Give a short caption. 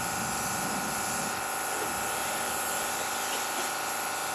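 Kränzle TST electric pressure washer running steadily with a whine as it sprays water.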